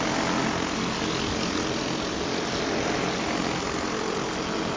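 Several racing karts' Honda 5.5 hp single-cylinder four-stroke engines running at race speed as the pack goes by, a steady drone of overlapping engine notes.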